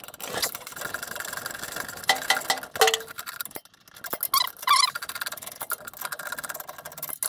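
Ratchet wrench clicking in short runs as bolts are worked inside a metal air cleaner housing, with a couple of brief squeaks about four and a half seconds in.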